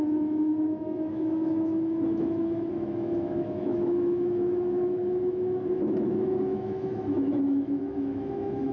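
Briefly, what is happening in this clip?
Class 385 electric multiple unit's traction motors whining under the carriage floor, several tones slowly rising in pitch as the train gathers speed, over wheel and rail rumble.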